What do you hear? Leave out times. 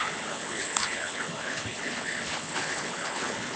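Steady background hiss with a thin high whine, broken by a few faint light ticks.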